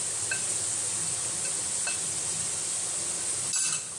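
Chopped onions frying in butter and oil in a pan, a steady sizzle. A short, loud clatter comes near the end.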